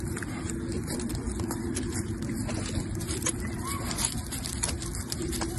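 Horse walking on dry stubble: hooves crunch and rustle the straw in many light, irregular steps, over a low steady rumble.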